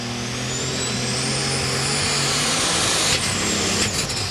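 Alcohol-burning Light Super Stock pulling tractor engine at full throttle under load, getting louder, with a high turbocharger whine climbing in pitch. After about three and a half seconds the whine falls away and a few sharp cracks sound.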